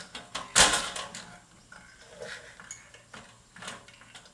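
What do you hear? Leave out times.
Worn hand pop-rivet tool being squeezed to pull a blind rivet through aluminium sheet.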